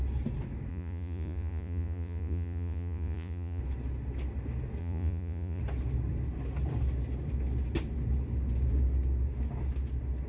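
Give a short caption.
Passenger train running along the rails, heard from inside the carriage: a steady low rumble with a few light clicks.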